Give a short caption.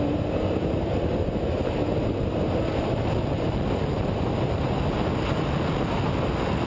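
BMW E21 rally car driven at speed, heard from a camera on its bonnet.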